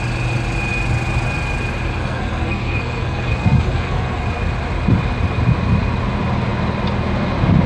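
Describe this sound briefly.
Irish Rail InterCity diesel railcar's underfloor engines running at the platform. The rumble grows louder and heavier.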